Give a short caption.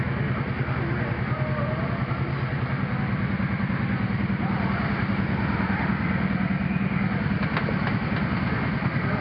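Kawasaki V-twin ATV engine running steadily.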